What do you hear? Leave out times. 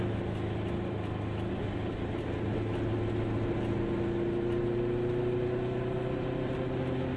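Goggomobil's small two-stroke twin engine running under way, heard from inside the car. The engine note climbs slowly for most of the time.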